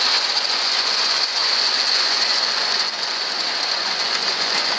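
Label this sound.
model train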